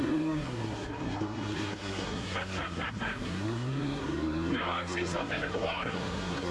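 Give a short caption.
Jet ski engine running under way, its pitch rising and falling repeatedly as the throttle is opened and eased off, with spells of steady cruising.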